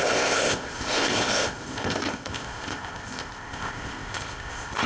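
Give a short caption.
Handling of a plastic ice-fishing sled and its metal tow hitch: scattered clinks, jangling rattles and knocks.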